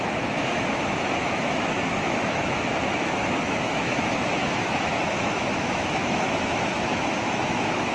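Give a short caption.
Muddy water rushing and churning over a low bank of rocks and rubble, a steady, even rush of white water.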